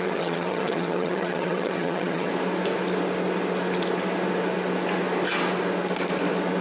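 Small clicks of an electrical plug being handled, then near the end a short scrape and a few sharp clicks as a screwdriver tip is set to the plug's terminal screw. A steady low hum and hiss underlie it.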